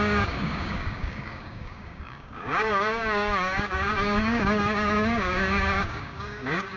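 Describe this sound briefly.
Motocross bike engine heard from an onboard camera, revving hard and falling away over and over as the throttle is opened and shut around a dirt track. The pitch climbs on each acceleration and drops off sharply several times in between.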